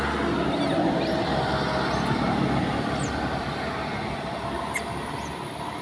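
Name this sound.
vehicle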